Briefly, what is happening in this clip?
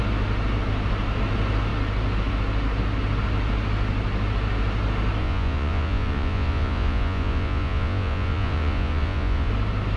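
Cessna 152's Lycoming O-235 four-cylinder engine and propeller running steadily in cruise flight, a constant drone heard from inside the cabin.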